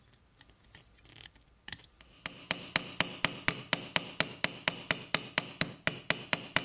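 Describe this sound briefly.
Small metal pocket-knife parts clicking and knocking as they are handled and fitted together on a cloth-covered bench.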